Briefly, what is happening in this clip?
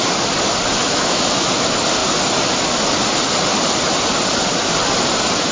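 Waterfall in full flood: a loud, steady rush of water pouring over a wide rock ledge and across flooded ground below.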